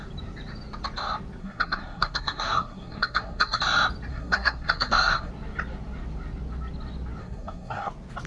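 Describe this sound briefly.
Young male red-legged partridges kept as decoys calling from their cages.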